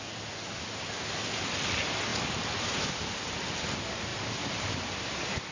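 Gusting wind rushing over the microphone: a steady, loud noise that swells over the first couple of seconds and drops off abruptly about five and a half seconds in.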